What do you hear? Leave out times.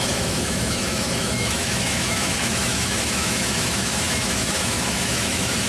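Aerosol spray-paint can hissing steadily as it sprays a wavy line onto a moving paper roll, with steady low-pitched noise underneath.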